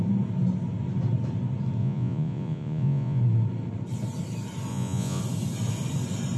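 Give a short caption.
Wooden toy train cars rolling along wooden track, a steady rumble.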